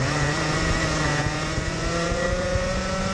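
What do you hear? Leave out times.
Rotax Junior Max 125 cc two-stroke kart engine heard close up from the driver's seat, revving through a lap.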